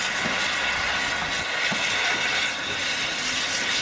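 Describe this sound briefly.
Aspinall 0-6-0 tender steam locomotive passing at close range with a steady, loud hiss of steam.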